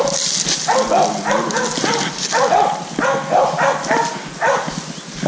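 Hog-hunting dogs barking over and over, about two barks a second.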